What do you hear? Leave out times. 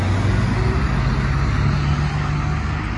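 Road traffic on a multi-lane boulevard: cars driving past with a steady engine hum.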